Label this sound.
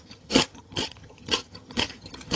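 crab chewing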